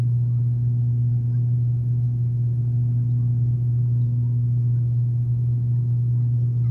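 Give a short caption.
Turboprop airliner's engine and propeller heard from a window seat beside the nacelle while the plane climbs after takeoff: a loud, steady low drone with no change in pitch.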